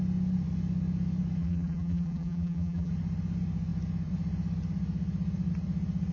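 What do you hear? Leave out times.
A steady low hum with faint overtones.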